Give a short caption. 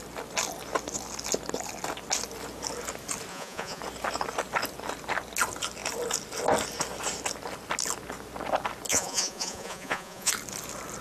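Close-miked chewing of a mouthful of egg-roll gimbap.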